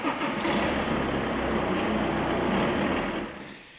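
Car engine, a Fiat Stilo hatchback, idling steadily, then fading out near the end.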